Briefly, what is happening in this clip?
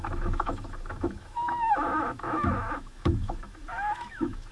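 Water lapping and slapping against a plastic fishing kayak's hull on choppy water, with irregular small knocks from gear aboard over a low rumble.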